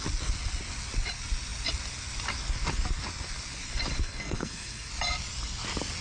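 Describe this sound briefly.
Broken concrete rubble being cleared from a sawn strip in a concrete driveway: irregular sharp clinks and knocks of concrete chunks and a steel scraper blade against concrete.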